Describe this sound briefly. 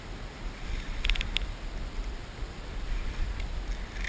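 Outdoor shoreline ambience of a wading surfcaster: a steady low rumble of wind on the microphone.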